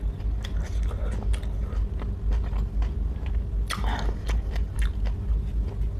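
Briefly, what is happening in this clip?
A person chewing and crunching crisp food close to the microphone.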